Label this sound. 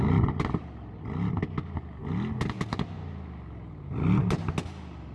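car exhaust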